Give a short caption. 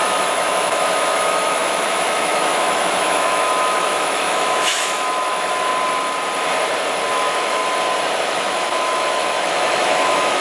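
A lash-up of CN diesel freight locomotives rolling past close by.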